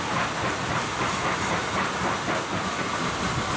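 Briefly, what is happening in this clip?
Steam locomotives hissing loudly and steadily as a GWR 4300 Class Mogul approaches.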